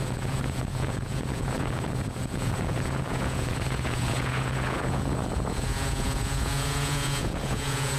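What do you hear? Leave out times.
A small camera drone's motors and propellers buzzing, heard close up from the onboard camera, with a steady high whine over the hum.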